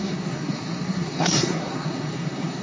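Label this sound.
golf drive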